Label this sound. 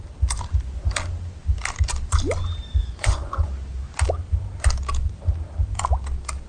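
fishing reel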